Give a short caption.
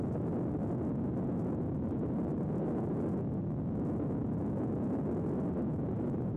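Steady wind noise buffeting the microphone, a loud even rush with no breaks.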